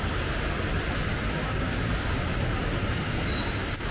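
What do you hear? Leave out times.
Busy road traffic below: a steady rumble of buses, jeepneys, cars and motorcycles.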